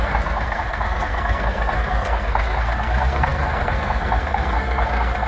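Engine of an old three-axle logging truck running steadily at low speed as the loaded truck crawls through deep mud: a steady low rumble with a faint regular ticking.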